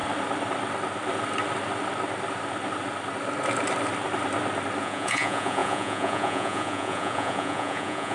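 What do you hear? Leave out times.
Sewing machine running steadily, stitching a line along a joined seam through cotton dress fabric.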